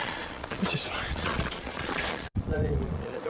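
Footsteps and rustling on a rough mountain trail with short breathy voice sounds close to the microphone; the sound breaks off abruptly nearly two and a half seconds in, and a voice follows.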